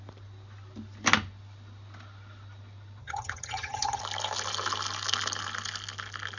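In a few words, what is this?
pouring water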